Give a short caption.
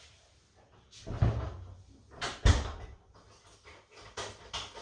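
Apartment front door being shut and secured.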